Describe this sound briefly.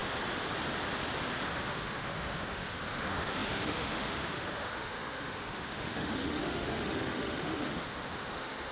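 Wind rushing over a camera mounted on a 3.2-metre model glider in flight: a steady windy hiss, with a thin high whistle that wavers up and down in pitch.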